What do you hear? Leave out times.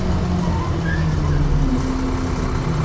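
Dennis Trident 2 double-decker bus heard from inside the saloon while driving.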